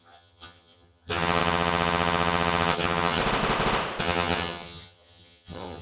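A loud, rapid burst of automatic gunfire starting about a second in and lasting about three seconds, trailing off into a few scattered shots.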